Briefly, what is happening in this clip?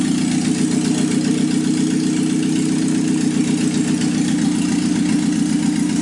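Engine running without any exhaust fitted, idling steadily and loudly on an open test stand.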